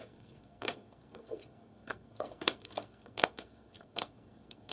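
Panini Select basketball trading cards being flicked one after another off a stack in the hand. Each card gives a short, sharp snap, roughly two a second at uneven intervals.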